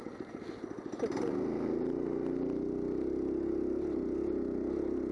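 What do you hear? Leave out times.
Coleman CT200U mini bike's single-cylinder four-stroke engine running steadily under throttle.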